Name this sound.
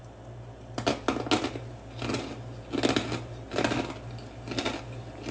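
cornstarch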